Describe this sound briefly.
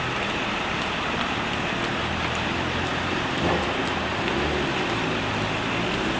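Steady city street traffic noise, a continuous hiss of passing cars and tyres.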